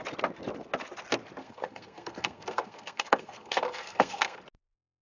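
A freshly landed sheepshead flopping on a boat deck: a rapid, irregular run of slaps and knocks that cuts off suddenly about four and a half seconds in.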